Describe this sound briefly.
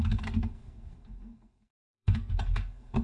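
Typing on a computer keyboard: runs of quick keystrokes.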